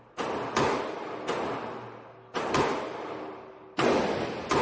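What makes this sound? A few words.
pistol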